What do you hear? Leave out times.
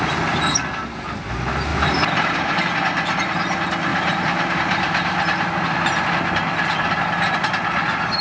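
Komatsu D65PX crawler bulldozer's diesel engine running steadily under load while it pushes stumps and brush.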